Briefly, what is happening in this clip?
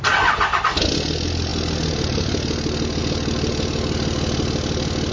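Dodge Ram's Cummins turbo-diesel being started.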